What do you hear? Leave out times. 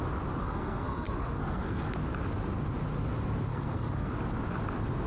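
Steady outdoor background.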